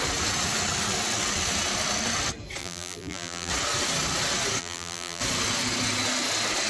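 Carpet-cleaning extraction machine running: a steady rushing hiss over a low hum, briefly dropping out twice near the middle.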